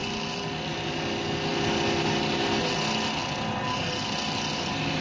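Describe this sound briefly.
STYLECNC STL3080 mini CNC wood lathe running, its spindle turning a small wooden blank while the turret-mounted cutter shaves it, a steady machine whine mixed with the scraping of the cut.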